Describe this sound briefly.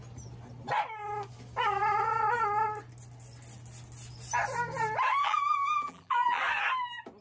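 Japanese-breed dog crying out in a long string of high-pitched, wavering yelps and howls, one after another, in distress at being held and handled on the exam table.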